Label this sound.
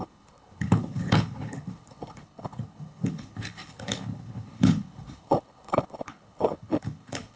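plastic toy pieces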